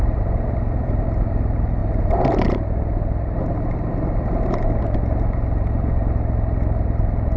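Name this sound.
motorcycle engine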